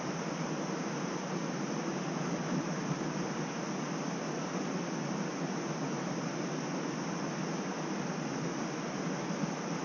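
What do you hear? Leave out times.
Steady outdoor background rush, an even noise with no distinct events, plus a faint steady high hiss.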